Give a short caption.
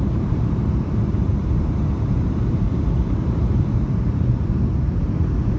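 Jet airliner cabin noise on final approach: a steady roar of the engines and the airflow over the wing, heard from inside the cabin.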